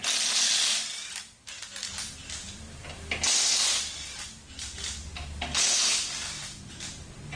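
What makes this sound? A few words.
air tool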